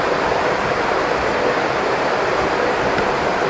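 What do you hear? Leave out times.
Steady, even background hiss with no other sound: the recording's room tone.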